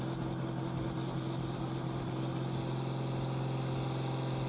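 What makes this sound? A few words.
tractor engine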